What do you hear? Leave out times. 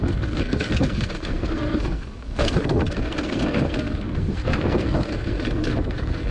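Wind rushing over the microphone and knobby tyres rolling over a dirt trail as a hardtail mountain bike descends, with frequent short rattles and clicks from the bike over the bumps.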